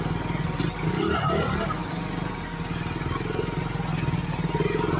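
Motorcycle engine running steadily while being ridden slowly along a rough dirt track, with a brief louder patch about a second in.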